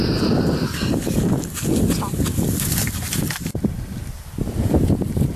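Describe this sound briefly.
Wind rumbling steadily on the microphone in an open field.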